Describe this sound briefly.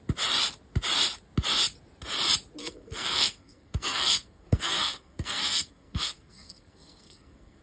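Brush strokes of gold paint on a styrofoam star.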